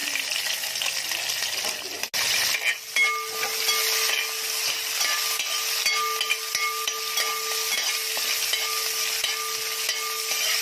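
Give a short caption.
Green chillies, curry leaves, ginger and garlic sizzling in hot oil in a pan while being stirred.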